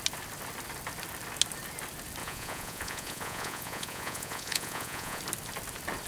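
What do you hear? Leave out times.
Light rain.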